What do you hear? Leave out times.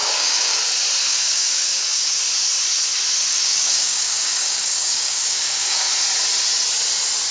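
Self-serve car wash pressure wand spraying a jet of water onto a minivan's seatbelt and door frame: a loud, steady hiss.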